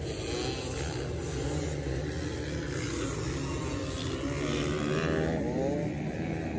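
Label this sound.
dirt bike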